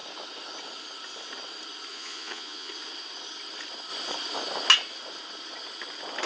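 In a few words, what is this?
ambient hiss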